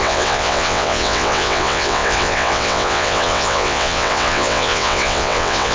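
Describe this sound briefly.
Running water trickling steadily, with many small splashes.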